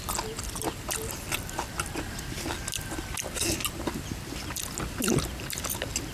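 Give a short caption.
A man chewing and smacking mouthfuls of raw beef slices dipped in spicy sauce, with many short, wet mouth clicks.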